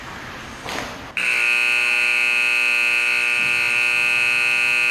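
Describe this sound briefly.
Ice rink's end-of-period buzzer.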